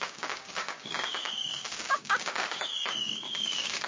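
Fireworks going off in quick succession: many sharp pops and crackles, with a few short high whistles from fireworks in flight, each wavering slightly downward.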